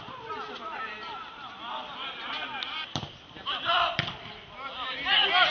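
Footballers' shouts and calls on the pitch throughout, louder near the end. A sharp thud of a ball being kicked comes a little past halfway, with a second knock about a second later.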